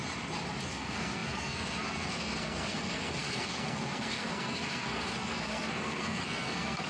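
Tank cars of a freight oil train rolling past, a steady noise of steel wheels running on the rails.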